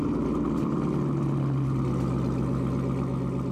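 Ford Mustang's engine running loud at a steady idle.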